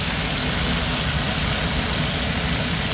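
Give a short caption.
Chicken wings sizzling steadily as they pan-fry in hot oil in a wok, over a steady low hum.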